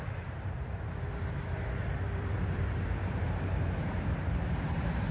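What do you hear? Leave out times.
Steady low outdoor rumble.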